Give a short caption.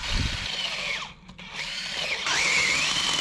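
Cordless drill turning a long auger bit down into compacted gravel ground, its motor whine rising and falling in pitch as the load changes.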